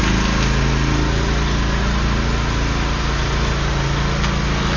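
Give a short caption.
Small engine of a motorized concrete buggy running steadily.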